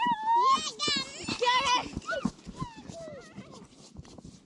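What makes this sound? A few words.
vocal call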